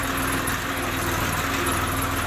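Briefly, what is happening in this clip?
Swaraj tractor's diesel engine running steadily with a constant low hum while it pulls a trailer loaded with straw.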